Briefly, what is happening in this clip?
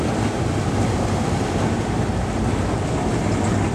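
Industrial apple washing machine running: the motor and spiral auger turn the apples along while water sprays from the nozzles, making a steady, even mechanical rumble mixed with water noise.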